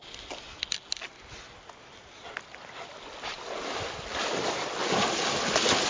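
A German Shepherd swimming through shallow floodwater, paddling and splashing. The splashing grows louder as the dog comes in close, with a few sharp clicks about half a second in.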